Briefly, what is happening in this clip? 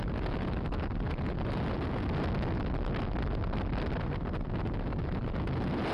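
Loud wind buffeting the microphone together with the rush and rumble of a car moving at speed.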